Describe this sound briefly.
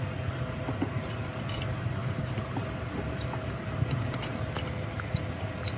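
A steady machine hum with scattered light metallic clicks and clinks.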